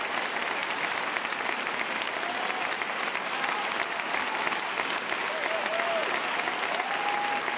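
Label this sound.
audience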